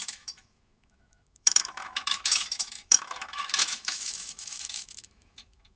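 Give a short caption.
Glass marbles dropped in handfuls into a motorcycle's stainless Arrow exhaust silencer, clinking and rattling down inside the metal in several short bursts.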